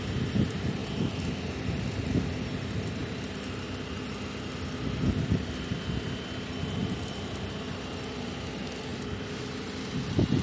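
Telehandler engine running steadily while it holds a load on its boom, with wind buffeting the microphone in low rumbling gusts.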